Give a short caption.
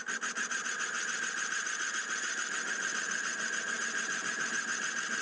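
MN-80 metal lathe turning a wooden mandrel.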